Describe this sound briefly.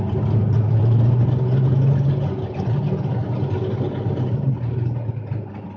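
Vehicle engine running, heard from inside the cockpit, its level swelling and easing as the revs change.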